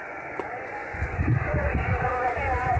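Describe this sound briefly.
The other station's voice, received on the 23 cm (1296 MHz) band by an ADALM-Pluto SDR and played through the laptop: thin, band-limited radio speech over a steady noise floor, giving its reply in the contest contact. Gusts of wind rumble on the microphone on and off.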